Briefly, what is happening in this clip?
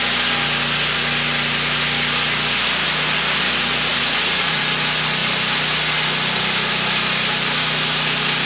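The 20 hp Honda engine of a Mobil-Cut gas-powered yard saw runs loud and steady under load as its saw chain cuts through a unit of lumber.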